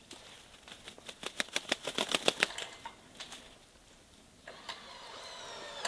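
Hooded crow rummaging and rolling in snow: a quick run of small dry clicks and crunches about one to three seconds in. Near the end comes a drawn-out cry that falls slightly in pitch.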